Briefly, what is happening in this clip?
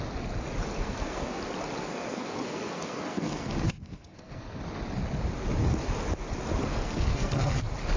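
Shallow river current rushing and splashing close to the microphone.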